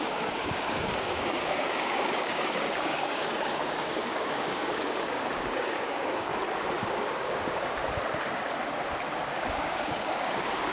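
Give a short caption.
Creek water rushing steadily through a low-water culvert bridge, a dense, even rush with a few low thumps.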